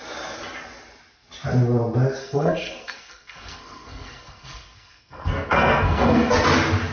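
Loose vanity backsplash piece set down on the countertop and slid back against the wall: a hard knock with a scrape about five and a half seconds in, and another about a second and a half later.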